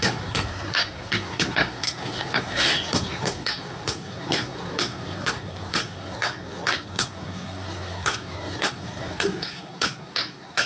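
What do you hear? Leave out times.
Blacksmith's hand hammer striking a small hot-steel knife blank held in tongs on an anvil, metal on metal.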